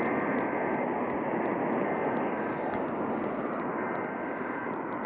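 Steady hiss and static from a portable radio's speaker on AM reception. Under the hiss are faint two-tone data bursts, twice: the coded header of an Emergency Alert System test.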